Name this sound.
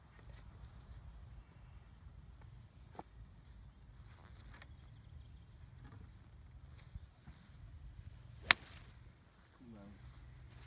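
golf shot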